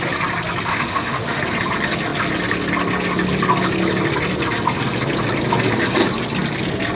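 Hot cooking oil sizzling steadily with fine crackling as street-food snacks deep-fry in a pan. There is one sharp click about five and a half seconds in.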